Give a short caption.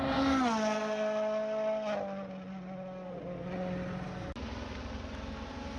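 World Rally Car turbocharged four-cylinder engines revving hard on a tarmac stage. The pitch climbs and drops sharply again and again as the cars change gear.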